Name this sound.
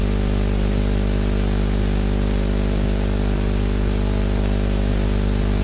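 electrical hum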